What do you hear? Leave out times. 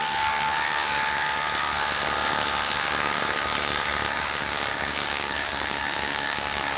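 Milwaukee M12 Fuel brushless impact driver hammering steadily in reverse, backing a 6-inch, half-inch lag screw out of wood.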